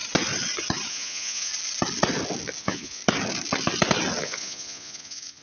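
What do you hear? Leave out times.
Fireworks display.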